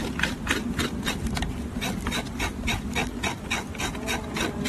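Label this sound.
knife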